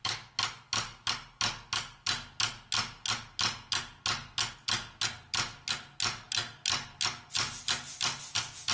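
Steady, evenly timed sharp taps, about two and a half a second, each dying away quickly, over a faint low hum.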